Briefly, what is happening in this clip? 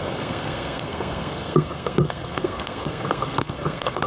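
Heavy rain: large raindrops striking close to the microphone as separate sharp taps over a steady rain hiss.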